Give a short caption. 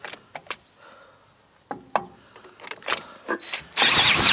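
Clicks and knocks as a cordless drill is set on the flywheel nut of a 100-year-old Atco mower's Villiers two-stroke engine.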